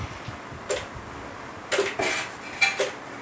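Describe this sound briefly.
Water dripping from a leaking split-type aircon indoor unit.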